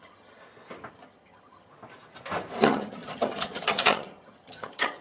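A few sharp knocks and clatters of sheet-metal furnace parts being handled and seated inside the furnace cabinet, bunched together in the middle and then two single knocks near the end.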